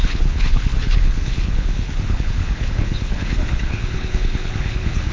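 A car driving slowly, heard from a camera mounted outside by the side mirror: a steady low rumble of road noise and wind buffeting the microphone.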